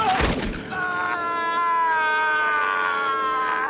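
Gunshots near the start, then a stuntman's long drawn-out yell as he falls from a roof. The yell holds roughly one pitch for about three seconds and rises at the end, when it is cut off by a crash.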